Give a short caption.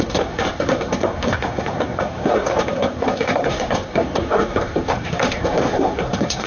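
Half-grown chickens pecking at their feed: a dense run of irregular sharp taps, with a soft call now and then.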